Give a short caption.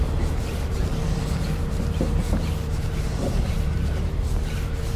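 Steady low rumble with handling rub from a camera carried while walking along a pavement.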